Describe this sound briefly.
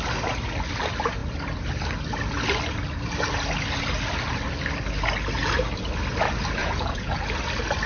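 Small waves washing and trickling on a beach shore, a continuous uneven wash.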